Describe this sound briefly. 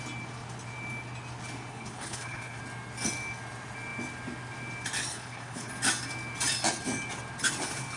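Kobelco tracked excavator's diesel engine running steadily while its steel tracks clank and knock against the rails as it crawls over them.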